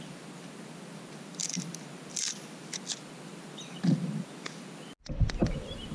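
Wooden sticks clicking and knocking against each other as they are handled and laid across a pit in sand, a handful of sharp separate clacks. Near the end a low rumble comes in with a few more knocks.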